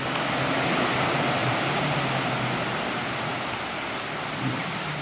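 Sea waves washing ashore: a steady rush of surf that swells about half a second in and then eases a little, with a faint low steady hum underneath.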